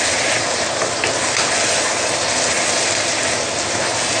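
Chili-paste marinated pork and vegetables sizzling in a wok while a wooden spatula stirs them. Two sharp ticks come about one and a half seconds in, the second being the loudest sound.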